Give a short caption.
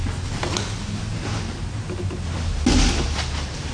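Grapplers in cotton gis moving on foam jiu-jitsu mats: fabric rustling and shuffling, with a few dull thuds of bodies and feet landing on the mat.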